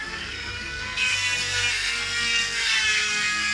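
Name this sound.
motor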